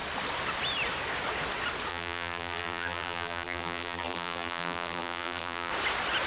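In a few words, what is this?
waves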